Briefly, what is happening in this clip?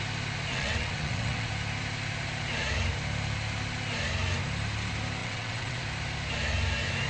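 Flatbed tow truck's engine running steadily while it loads a pickup.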